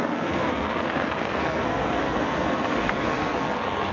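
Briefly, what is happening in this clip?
Street traffic noise: a steady rush of cars, and trams among them, going by on a city road.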